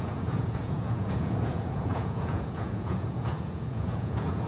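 Narrow-gauge electric passenger train running through a tunnel, heard from on board: a steady rumble of the wheels on the rails with faint, irregular clicks.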